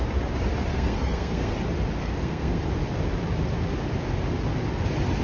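Steady rushing of a waterfall on the Akerselva river: an even, unbroken wash of falling water.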